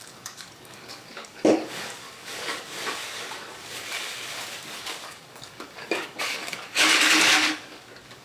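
Close-up eating sounds: a sharp crunch about one and a half seconds in as crispy fried food is bitten, then chewing. Near the end, a loud slurp through a drinking straw that lasts under a second.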